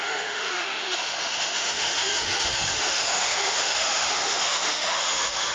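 Radio-controlled car racing across pond water, its motor running hard under a steady hiss of spray, getting louder with a low rumble from about two seconds in.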